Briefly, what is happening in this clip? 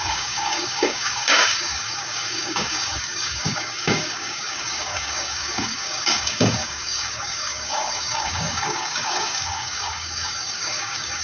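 Pot of chicken broth simmering on a gas stove: a steady bubbling hiss, broken by a handful of sharp clicks.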